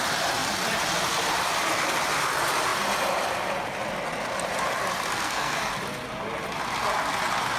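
O scale model locomotives racing on three-rail track: a steady rumble of wheels and electric motors.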